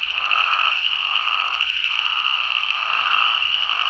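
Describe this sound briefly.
A chorus of spadefoot toads calling.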